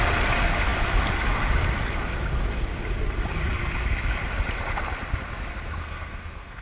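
Water rushing and splashing past the hull and float of a Cross 18 trimaran under way, picked up close to the waterline, fading gradually toward the end.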